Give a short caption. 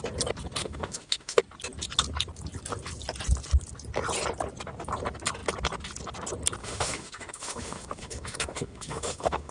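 Close-miked eating of chicken biryani and chicken leg pieces by hand: chewing and biting, with many short mouth clicks packed close together.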